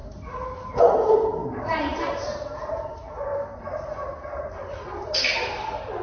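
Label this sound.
dog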